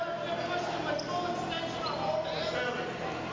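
Indistinct voices of people in a large gym, echoing, with a basketball bouncing on the hardwood court.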